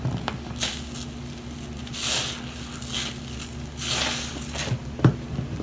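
Soap-soaked scrub sponges squeezed and worked by hand in a sink of foamy water: wet squelching and crackling foam in several swishes, two longer ones near the middle, with a few short sharp wet clicks.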